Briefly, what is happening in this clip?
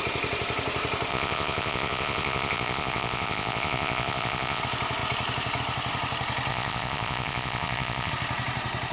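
Kamco power tiller's single-cylinder diesel engine chugging steadily at an even pace while its rotary tines churn through wet paddy mud.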